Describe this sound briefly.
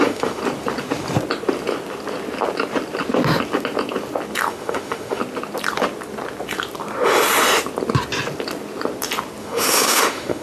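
Close-miked eating of soft chocolate chiffon cake with cream.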